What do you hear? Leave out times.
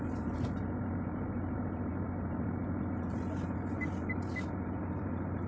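Steady drone of a car's engine and road noise heard from inside the cabin while driving.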